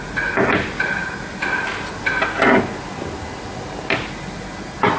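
Small steel parts of a dental handpiece bearing-removal tool being handled and set down on a table: a few sharp metallic taps and clicks, the two loudest about four and five seconds in.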